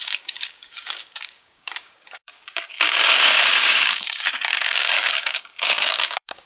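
Lemonhead hard candies poured from their cardboard box into a metal-framed clutch purse: light handling clicks at first, then a dense rattle of many small candies for about two and a half seconds, a shorter pour right after, and one sharp click near the end.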